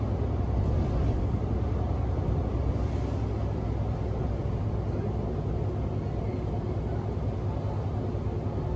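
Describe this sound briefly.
Inside an Alexander Dennis Enviro400 (E40D) double-decker bus under way: a loud, steady diesel engine drone with road noise.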